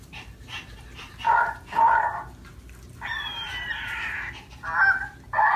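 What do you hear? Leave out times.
Month-old Maltese puppies vocalizing.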